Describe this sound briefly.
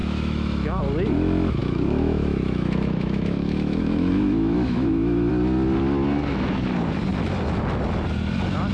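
Motocross dirt bike engine under load, its revs rising and falling as the rider works the throttle and gears.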